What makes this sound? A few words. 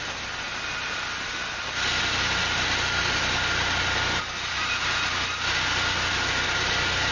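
band saw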